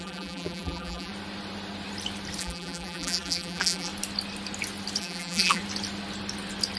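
Goldfish splashing in shallow water in a plastic basket: scattered small splashes and drips that grow busier after about two seconds, over a steady low hum.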